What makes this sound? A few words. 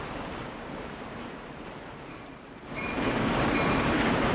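train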